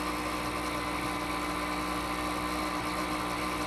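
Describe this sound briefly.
Honda MB50's 49 cc two-stroke single-cylinder engine running under way with a steady exhaust note.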